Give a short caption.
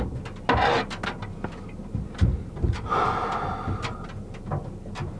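Officers searching a car: irregular knocks, clicks and rustling.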